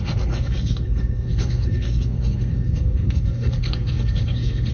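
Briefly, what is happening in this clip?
Cardstock being worked by hand on a scrapbook page: a fine-tip glue bottle scratching across the paper, and paper pieces slid and pressed down. Scattered light ticks and scratches sit over a steady low hum.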